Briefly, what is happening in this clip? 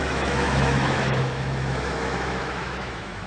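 A road vehicle driving past.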